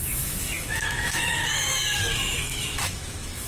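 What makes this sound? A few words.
rooster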